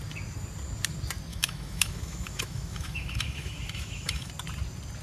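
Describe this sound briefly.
Scattered sharp clicks and cracks of a small blade working on raw crab shells as the crabs are cleaned. A low steady rumble runs beneath.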